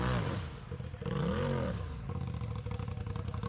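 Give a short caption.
Off-road race buggy's engine revving up and down again and again as it works up a rocky hill climb.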